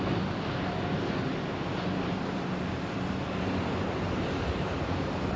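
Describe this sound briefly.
Jet airliner engines running: a steady, loud noise with a low hum that stays level throughout.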